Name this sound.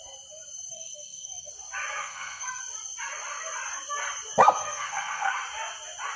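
dogs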